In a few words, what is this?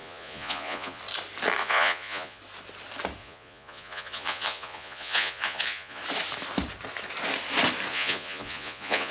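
velcro strap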